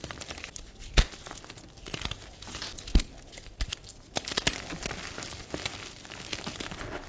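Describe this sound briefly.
Green dyed reformed gym chalk crushed and crumbled by hand: a dry, powdery crunching that runs on without a break, broken by frequent sharp snaps as chunks break apart, some much louder than others.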